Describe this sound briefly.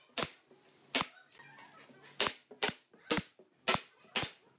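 Pneumatic nail gun firing nails into a pine cabinet panel.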